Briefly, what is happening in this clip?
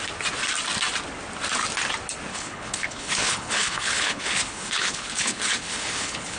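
Irregular clicks, scrapes and rustles of objects being handled at close range.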